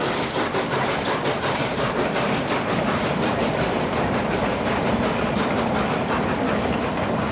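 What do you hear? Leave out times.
Cumbres & Toltec narrow-gauge steam train's cars rolling past, steel wheels clicking steadily over the rail joints with a dense running rumble.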